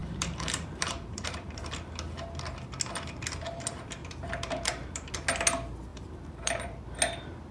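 Light, irregular metallic clicks and taps, some with a short ring, as the threaded balancer install tool is unscrewed by hand from the crankshaft snout; they stop about a second before the end.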